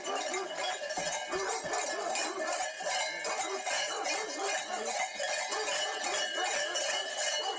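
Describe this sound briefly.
Bells on a sheepskin-costumed saya figure jangling and clanking continuously as it moves and dances, over a clamour of many overlapping voices.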